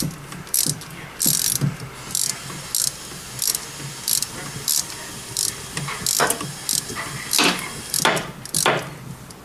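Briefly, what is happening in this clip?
Hand ratchet clicking in short strokes as it turns a thread tap into the hole drilled in a coolant pipe fitting, cutting threads for a pinning screw.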